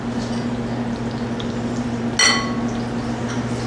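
A single clink of a small glass cruet against a glass mixing bowl about two seconds in, ringing briefly, over a faint steady hum.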